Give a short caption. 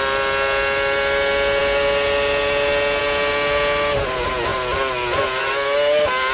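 Engine of a 2010 Renault Formula One car, a 2.4-litre V8 at high revs, heard from the onboard camera.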